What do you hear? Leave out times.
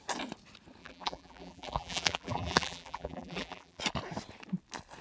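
Chacma baboon chewing food, an irregular run of crisp crunches and clicks.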